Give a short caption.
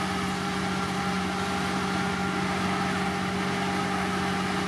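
Diesel engine of a heavy road-construction machine running steadily at a constant speed.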